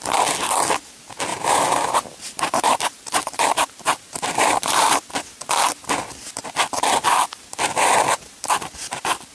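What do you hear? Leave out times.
Outline marker's felt tip scratching across notebook paper while writing Korean handwriting: a run of short, scratchy pen strokes with brief pauses between them.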